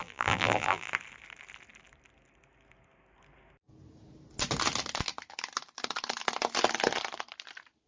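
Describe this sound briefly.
A car tyre rolling over and crushing hard candy lollipops, clear plastic toy pistols and cauliflower florets: a run of separate bursts of crunching, cracking and snapping, each cut off by silence.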